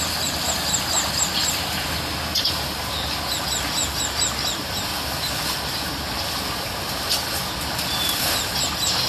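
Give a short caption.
Steady noise of floodwater draining into a blocked culvert.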